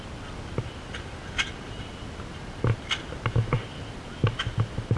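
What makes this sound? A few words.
handling noise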